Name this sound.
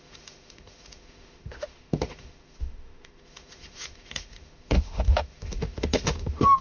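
whistling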